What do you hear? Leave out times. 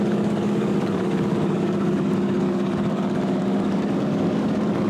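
Small engines of several vintage garden tractors running as they drive past in a slow line, a steady drone of overlapping engine notes that shift as one machine after another goes by.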